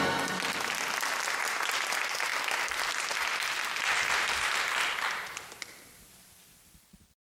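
Audience applauding, a dense patter of many claps that thins and fades away about five and a half seconds in.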